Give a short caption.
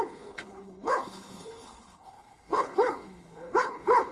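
A dog barking in quick runs of short, high barks, two to five at a time, with a low drawn-out whine between the runs.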